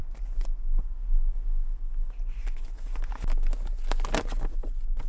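A folded paper note being handled and opened: crinkling and rustling, densest and loudest about four seconds in, over a low steady hum.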